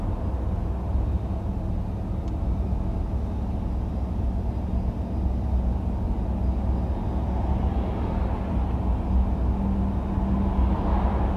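Street traffic: car engines running in a steady low rumble, swelling as a car passes close near the end, with a single sharp click just before the end.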